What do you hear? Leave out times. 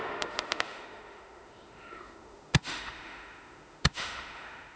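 Fireworks display: sharp bangs of aerial shells bursting, each trailing off in a fading hiss and crackle.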